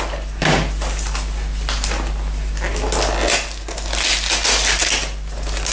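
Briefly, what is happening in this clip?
Gift wrapping paper being crinkled and torn open by hand. Scattered crackles.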